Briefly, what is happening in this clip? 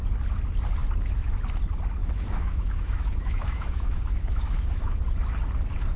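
Outdoor lagoon ambience.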